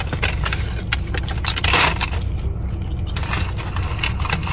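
Close-up eating noises: chewing a fast-food burger and fries, with crackly mouth clicks and bursts of crinkling from paper food packaging about two seconds in and near the end. A steady low hum runs underneath.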